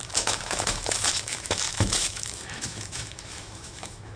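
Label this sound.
plastic wrap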